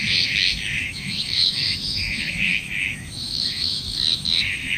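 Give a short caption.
Frog chorus.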